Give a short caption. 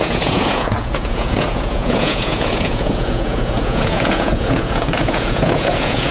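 Scania 143M truck's V8 diesel running steadily while driving the loader crane, with irregular rough scraping and knocking noises from the load over the engine hum.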